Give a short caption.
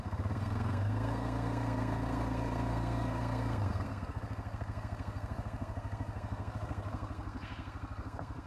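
K-Lion Commander 200 ATV's engine running on the throttle.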